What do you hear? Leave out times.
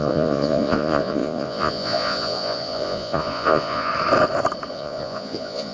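Scuba diver's regulator breathing heard underwater: slow breaths in through the regulator alternating with longer stretches of gurgling, crackling exhaled bubbles.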